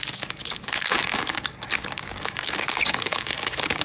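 Foil wrapper of an Upper Deck hockey card pack being torn open and crinkled in the hands, a dense crackling that stops abruptly at the end.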